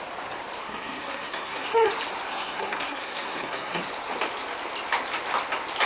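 Small clicks, knocks and rustling of people moving into a small room, with one short squeak about one and a half seconds in.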